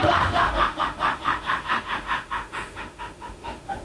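A person's laugh: a run of short, breathy chuckles, about six a second, that starts fairly loud and fades away.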